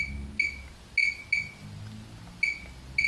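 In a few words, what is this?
Geiger counter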